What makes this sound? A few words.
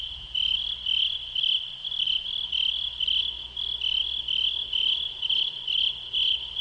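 insect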